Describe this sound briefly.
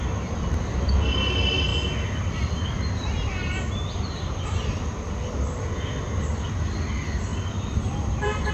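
Outdoor ambience.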